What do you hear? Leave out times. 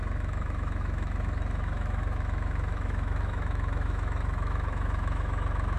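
Swaraj 744 FE tractor's three-cylinder diesel engine running steadily under load while pulling a cultivator through the soil.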